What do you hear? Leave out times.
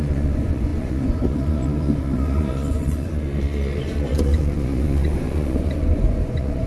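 Road noise inside a moving car: a steady low rumble of engine and tyres.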